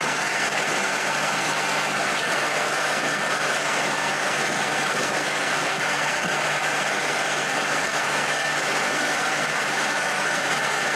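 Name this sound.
tractor engine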